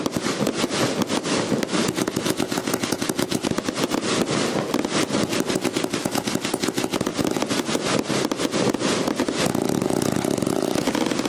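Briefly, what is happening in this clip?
Vivid Pyrotechnics Terminal Velocity, a 164-shot 25 mm firework cake, firing in rapid succession: a dense, unbroken run of shots and bursts.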